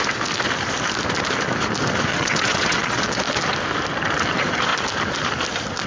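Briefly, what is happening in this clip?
Mountain bike tyres rolling over wet ice and slush, a steady hiss with many small clicks and rattles, swelling in places.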